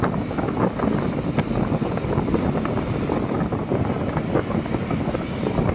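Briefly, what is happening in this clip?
Wind rushing over the microphone of a vehicle moving at road speed, over a steady drone of engine and tyre noise.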